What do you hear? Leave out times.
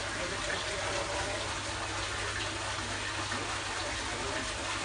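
Fresh water pouring from a hose into a large aquarium, splashing steadily onto the water surface.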